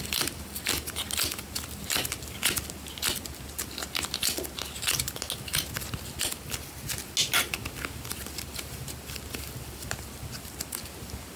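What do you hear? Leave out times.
Thin plastic pot and wrapping crackling and clicking as blue clay is pulled and peeled out of it.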